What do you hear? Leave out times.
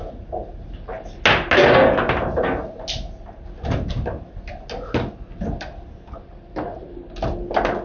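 Foosball table in play: a fast, irregular run of sharp knocks and clacks as the players' figures strike the ball and the rods bang against the table.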